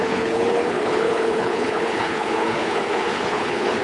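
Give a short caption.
Several winged sprint cars racing on a dirt oval, their engines running hard together. Their pitches waver up and down as the cars lap the track.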